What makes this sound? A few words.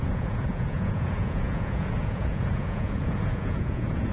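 ocean waves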